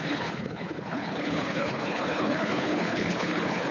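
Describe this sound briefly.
Busy city street ambience: people talking nearby over steady road traffic.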